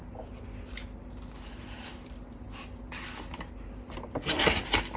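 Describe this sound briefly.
Crinkling and tearing packaging of an instant noodle cup: the lid peeled off and a sauce sachet torn open and squeezed into the bowl, in two bursts of rustling. Afterwards only faint soft scraping of wooden chopsticks stirring the noodles, over a steady low hum.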